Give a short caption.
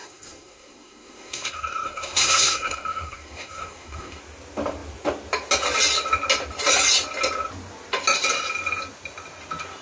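A steel spoon scrapes and clinks against the inside of an aluminium pressure cooker as fried soya chunks are stirred, the metal ringing with each stroke.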